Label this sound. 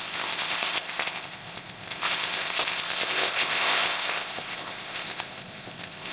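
reciprocating saw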